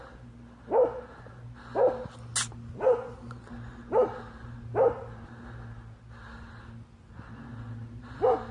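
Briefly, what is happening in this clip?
A dog barking.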